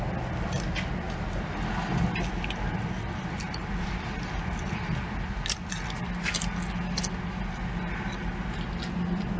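A person biting into and chewing a steakburger close to the microphone, with a few short sharp crackles about five and a half seconds in, over a steady low hum inside a parked car.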